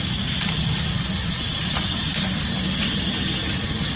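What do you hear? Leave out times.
Outdoor background: a steady low hum and a high hiss, with a few sharp clicks.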